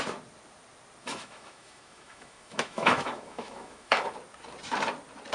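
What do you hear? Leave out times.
A cat batting and pushing at a clear plastic sheet over a wooden shelf: short crinkling knocks and rustles at irregular intervals.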